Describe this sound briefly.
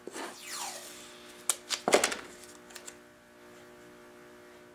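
Hand file rasping on wood in spurts of short strokes.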